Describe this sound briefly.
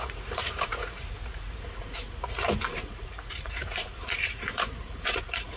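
Thin, coated pages of a thick study Bible being thumbed and flipped by hand.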